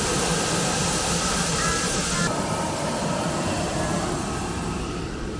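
Steady jet airliner noise on an airport apron: a continuous low rumble with a thin high-pitched whine over it.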